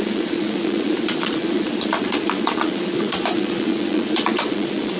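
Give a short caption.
Typing on a computer keyboard.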